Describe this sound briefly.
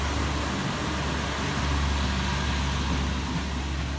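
Class 144 Pacer diesel multiple unit pulling away from the platform and passing close by: a deep underfloor diesel engine drone with wheel and rail noise, loudest as the carriages go past.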